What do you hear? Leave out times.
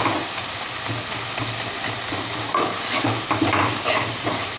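A spatula scrapes and stirs a frying onion-tomato masala in a pan in irregular strokes over a faint steady sizzle, as the egg-puff filling is roasted down.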